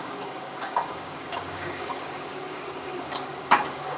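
Scattered light clicks and taps of a screwdriver working the screws of a motorcycle's tank shroud, irregular rather than rhythmic, with the sharpest click a little before the end, over a faint steady hum.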